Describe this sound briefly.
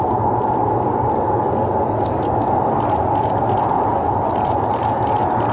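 A steady, unchanging droning rumble with a low hum and a rushing noise, and faint scattered clicks over it.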